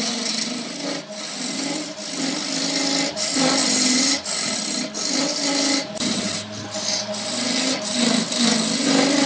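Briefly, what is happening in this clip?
Wood lathe spinning a laminated wood blank while a hand-held turning tool cuts into it: a steady hum under rough scraping of the tool on the wood.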